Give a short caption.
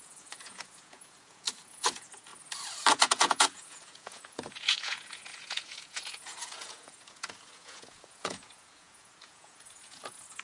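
Irregular knocks, clicks and light metallic clinks of hand work on wooden roof-edge trim: boards being handled and fixed with hand tools, with several short clusters of rapid taps.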